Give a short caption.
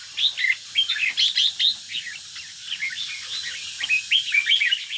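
Caged red-whiskered bulbul of the northern Vietnamese type singing: quick strings of chirping, warbling notes with only short pauses.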